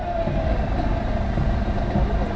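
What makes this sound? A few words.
siren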